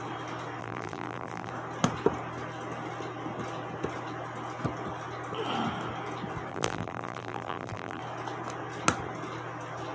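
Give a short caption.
Sharp metal clicks and taps from the brass parts of a Schatz 8-day cuckoo clock movement being handled and worked apart by hand.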